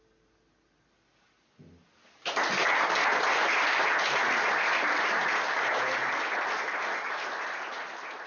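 The last acoustic guitar chord rings out and dies away. After a brief hush, a small audience suddenly breaks into applause about two and a half seconds in, and the applause fades out near the end.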